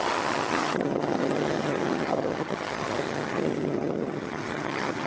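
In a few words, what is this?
water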